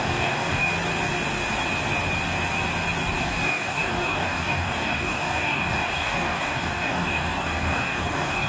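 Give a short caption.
Cast stretch film production line running: steady, loud machinery noise from its motors and drives, with constant high-pitched whines over it.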